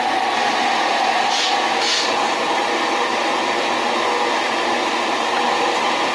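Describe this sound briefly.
Steady fan-like workshop noise.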